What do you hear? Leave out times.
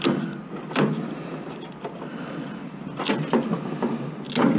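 Irregular clanks, knocks and rattles of scrap metal parts being handled and sorted by hand, in several bursts of clatter with quieter gaps between.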